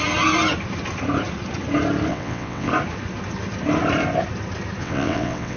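A pen of young pigs: one gives a loud, harsh squeal in the first second, then short grunts come about once a second.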